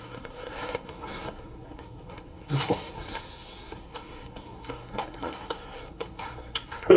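Mukbang eating sounds: biting and chewing fried chicken and tteokbokki, with wooden chopsticks clicking against the food tub in scattered small clicks. Near the end a short, loud vocal sound breaks in.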